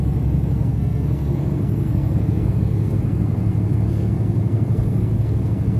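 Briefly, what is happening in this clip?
Kenworth semi truck on the road: a steady low engine drone with road noise.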